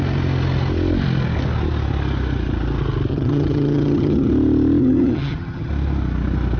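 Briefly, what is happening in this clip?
KTM 250 XC-F four-stroke dirt bike engine revving hard and easing off again and again, its pitch rising and falling through the gears, with a few knocks and clatters.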